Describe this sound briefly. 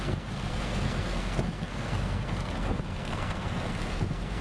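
Heavy rain beating on a car in a gusty storm, with wind rumbling on the microphone.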